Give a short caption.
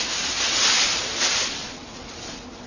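Light clicks and scrapes of metal tweezers picking dust out of a cordless stick vacuum's floor head.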